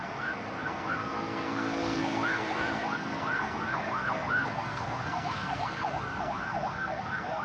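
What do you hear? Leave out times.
An emergency vehicle's siren in a fast yelp.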